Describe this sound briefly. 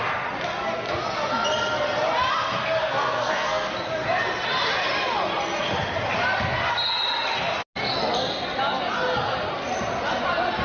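Basketball game sounds in a large gym: a ball bouncing on the hardwood court and short high sneaker squeaks, under constant crowd and player voices.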